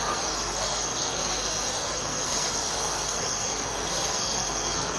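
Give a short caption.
Crickets chirping faintly and steadily in a night-time outdoor ambience.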